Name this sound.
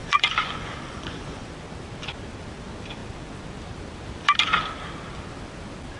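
softball bat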